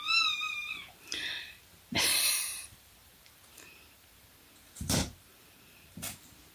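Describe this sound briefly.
A kitten mews.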